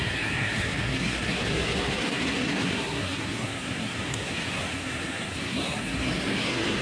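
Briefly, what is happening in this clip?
Large open-air pyre burning, a steady rushing noise that holds without a break.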